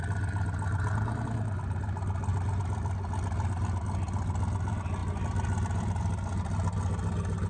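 Turbocharged V8 of a Cadillac Escalade built for about 1000 hp, idling with a loud, steady, low rumble while the truck creeps along at low speed.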